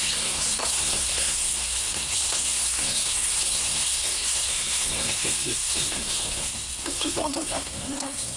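Spice masala of onion and ginger-garlic paste sizzling in oil in a metal kadhai as a spatula stirs it, with scattered clicks and scrapes of the spatula against the pan.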